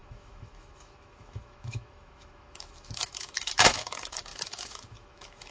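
Trading-card pack wrapper crinkling and being torn open over about two seconds, loudest a little past the middle, with a few light ticks of cards being handled and set down before and after.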